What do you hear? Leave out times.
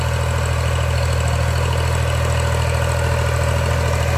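Ford 3600 tractor's three-cylinder diesel engine running steadily as the tractor drives across tilled ground.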